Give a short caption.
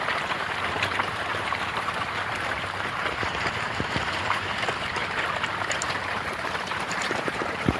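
Hundreds of farmed catfish thrashing and splashing at the water's surface in a feeding frenzy. The result is a dense, steady, rain-like churning of water.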